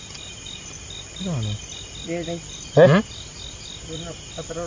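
Crickets chirping steadily in a regular pulsing trill, with a few short vocal sounds from people, the loudest about three seconds in.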